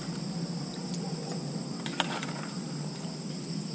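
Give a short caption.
Insects trilling steadily at a high pitch, with a few light clicks.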